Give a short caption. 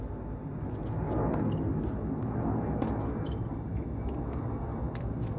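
Tennis rally: racquets hitting a tennis ball back and forth, heard as sharp, separate hits over a steady low rumble.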